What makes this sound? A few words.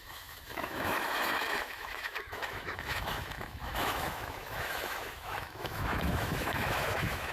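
footsteps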